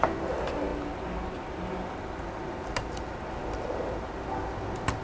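A few sharp, light clicks of a plastic spudger against the opened laptop's internal parts, three in all, spaced a couple of seconds apart, over a steady low background hum.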